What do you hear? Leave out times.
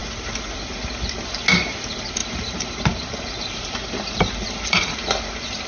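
Metal kitchen tongs clinking sharply against glass mixing bowls several times while coating chicken wings in flour and batter, over a faint steady hiss.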